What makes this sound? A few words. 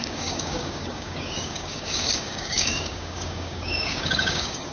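brush-turkey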